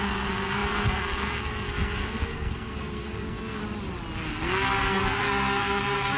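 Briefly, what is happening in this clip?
DJI Mavic Pro quadcopter's propellers buzzing in flight, on a test flight after a crash.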